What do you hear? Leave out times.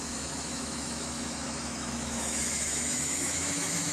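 Rock drilling rig boring into a rock slope for rock bolts (self-drilling anchors), a steady mechanical din.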